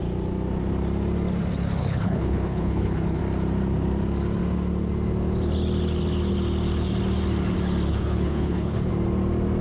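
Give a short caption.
A go-kart engine running at lapping speed, heard from on board the kart. Its pitch wavers a little up and down.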